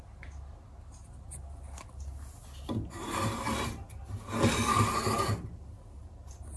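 Wooden-bodied antique jack plane being handled and turned on a wooden workbench top, wood rubbing on wood in two scrapes of about a second each.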